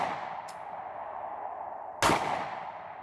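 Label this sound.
pistol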